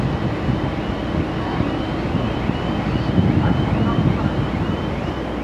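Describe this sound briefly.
Korail 311000-series electric multiple unit approaching along the track: a steady low rumble with wind on the microphone.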